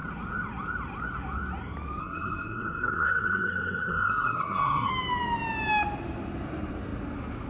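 Emergency vehicle siren approaching: a fast warbling yelp for about two seconds, then a long wail that slowly rises and falls and cuts off about five and a half seconds in. Engine rumble follows.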